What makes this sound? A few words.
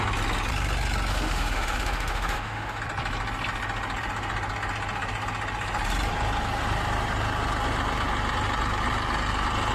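tractor engine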